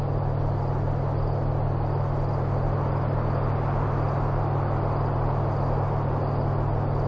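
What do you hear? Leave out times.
Steady low hum with a constant rushing hiss over it, unchanging in level and pitch, with no speech.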